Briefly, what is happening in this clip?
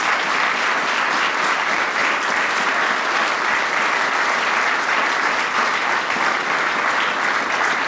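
Audience applauding steadily and without a break, a dense patter of many hands clapping.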